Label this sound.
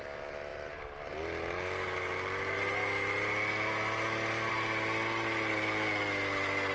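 ice auger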